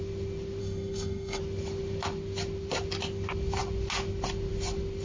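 Hand kneading a crumbly dough of mashed tofu and flour in a plastic bowl: soft rustling and squishing with a few sharper clicks, the loudest about four seconds in. A steady faint hum runs underneath.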